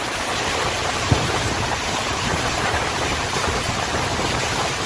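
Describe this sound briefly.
Heavy tropical downpour.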